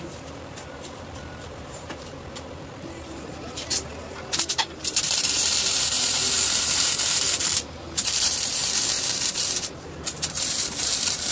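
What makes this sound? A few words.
welder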